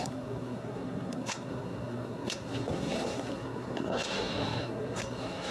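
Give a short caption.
Scattered light clicks and taps with some scratchy rustling from handling work at the base of a wood-framed stud wall.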